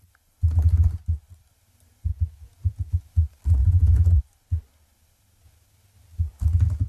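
Typing on a computer keyboard: several short runs of keystrokes with pauses between them.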